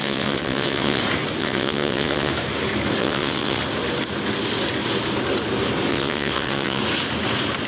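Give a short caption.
Drum concrete mixer running and churning concrete, its engine and the turning drum making a dense, steady noise.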